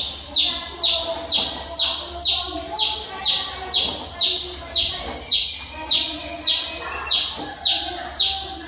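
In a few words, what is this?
bird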